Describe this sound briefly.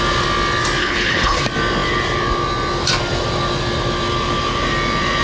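A 4-ton R-410A outdoor condensing unit running, its compressor giving a steady hum with two constant tones, a sound the tech calls horrible.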